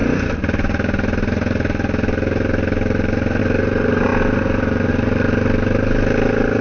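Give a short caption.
ATV engine running under throttle on a rough dirt trail.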